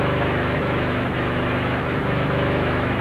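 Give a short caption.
Toyota rally car's engine idling steadily at an even pitch, without revving.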